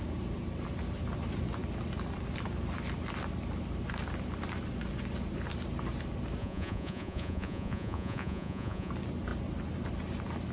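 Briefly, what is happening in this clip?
Microfiber cloth rubbing over a plastic TV remote in rubber-gloved hands, with scattered light clicks and rubs, over a steady low rumble.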